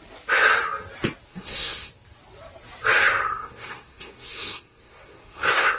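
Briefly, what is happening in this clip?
A man breathing hard and rhythmically through a bodyweight exercise.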